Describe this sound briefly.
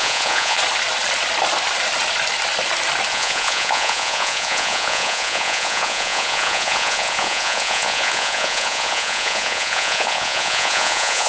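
Hot oil in a small deep fat fryer bubbling and crackling hard around two beef burgers, a steady racket with scattered pops, caused by the water in the burgers boiling off into the oil.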